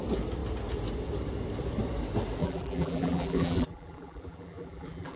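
Passenger express train running at speed, heard from an open coach doorway: a heavy rumble with wheels clattering over rail joints. About four seconds in, the sound cuts suddenly to a quieter, steadier rumble.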